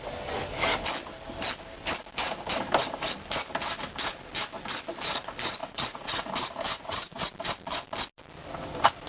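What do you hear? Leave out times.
Socket ratchet clicking in rapid runs of strokes as it backs out a 10 mm bolt.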